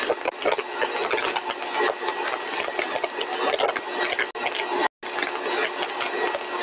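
Single-stage rotor–stator compressor test rig running at full design speed: a steady, noisy mechanical drone with a faint constant tone under dense crackle, cutting out briefly about four and a half seconds in.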